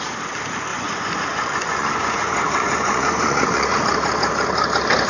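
Stinson 108's air-cooled Franklin six-cylinder engine and propeller running at low power as the taildragger rolls along the runway, growing steadily louder as it draws near.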